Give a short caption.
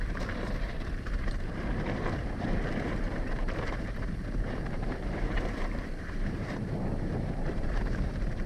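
Wind buffeting the microphone while an Upland Vanguard hardtail mountain bike descends a rocky trail at speed. Tyres crunch over rock and gravel, with scattered clicks and clatter from the bike.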